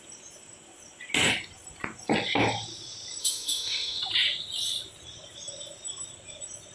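Four sharp knocks as a steel mixer-grinder jar is handled, then a soft hiss of ground rice flour sliding out of the jar into a plastic bowl for about two seconds.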